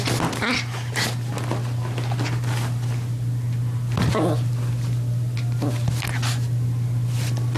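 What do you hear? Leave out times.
A small, angry dog growling, breaking into a few short, sharp yaps and snaps, with knocks from handling in between.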